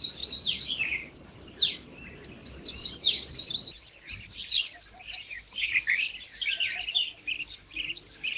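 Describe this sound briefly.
Purple sunbird singing.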